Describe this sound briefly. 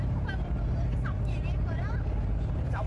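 Steady low engine drone of a passenger boat, heard inside its cabin, with voices over it.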